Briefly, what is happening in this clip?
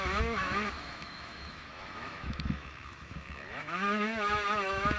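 Motocross bike engine heard up close from the bike, revving hard and dropping back several times as the rider accelerates, shifts and brakes through the track, over a rough low rumble.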